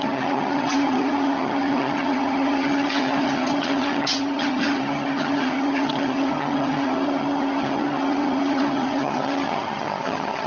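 Inside a Seibu 8500 series 'Leo Liner' rubber-tyred people-mover car in motion: a steady running rumble with a constant low hum that cuts off near the end. A few sharp knocks and rattles from the car, the loudest about three and a half seconds in.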